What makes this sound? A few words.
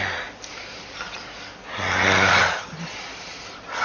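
human breathing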